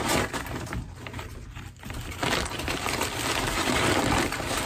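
Brown paper takeout bag crinkling and rustling as it is handled and a wrapped food item is pushed into it. The crinkling grows louder about halfway through.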